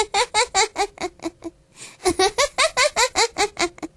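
A woman's voice acting out a character's giggling laughter: two quick runs of laughs, each about a second and a half long, with a short pause between.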